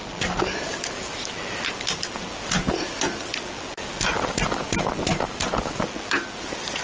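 Socket ratchet clicking in short, irregular strokes as rocker cover bolts are undone: a string of sharp ticks, several to a second at times, with pauses between.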